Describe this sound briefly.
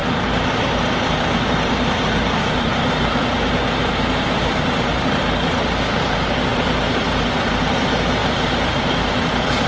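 A heavy engine running steadily at idle, an unchanging low drone with a constant hum.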